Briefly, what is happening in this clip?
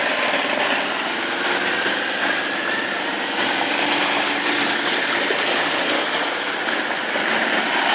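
Engines of a line of quads (ATVs) riding past one after another on gravel, a dense mix of motors with a few passing revs, growing steadily louder as the column comes closer.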